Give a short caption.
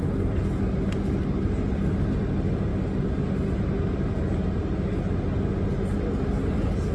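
Hino Blue Ribbon City Hybrid bus on the move, heard from inside the cabin.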